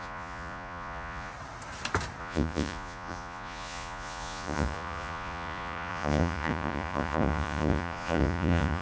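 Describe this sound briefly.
Wooden bed boards and the pop-up roof panels of a classic Volkswagen bus camper knocking and rattling as they are handled by hand.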